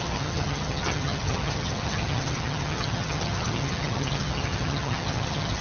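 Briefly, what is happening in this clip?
Steady rain falling on grapevine leaves, with many separate drop ticks over an even hiss and a low steady rumble underneath.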